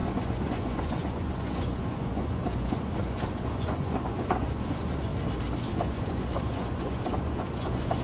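Clear two-part 5-minute epoxy being stirred in a small plastic tray: faint scraping with scattered light taps over a steady low hum.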